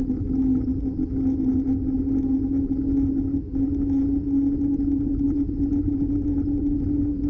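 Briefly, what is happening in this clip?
Steady low rumble of wind and road noise on a moving bicycle.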